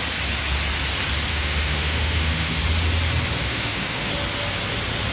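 Calf liver and sliced onions sizzling on a hot Blackstone flat-top griddle: a steady, even hiss with a low rumble underneath.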